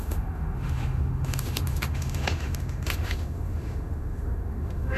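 Low, steady rumble of idling diesel locomotives, with a scattering of sharp crackling clicks in the first few seconds. A steady-pitched train horn starts sounding near the end.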